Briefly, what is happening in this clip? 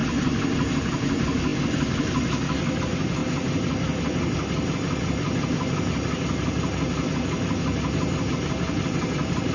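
Indesit front-loading washing machine running with a steady hum as its drum turns slowly through thick suds. The machine is in a suds lock: the drum is full of foam.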